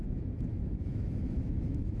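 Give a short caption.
Wind rushing over the microphone, with road noise from an electric motorcycle accelerating at full throttle from a standstill.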